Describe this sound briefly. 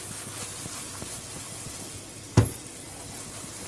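Metal spoon stirring and scraping sliced mushrooms in a mushroom pan sauce reducing in a stainless steel skillet.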